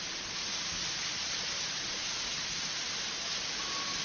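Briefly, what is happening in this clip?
Steady hiss of running water.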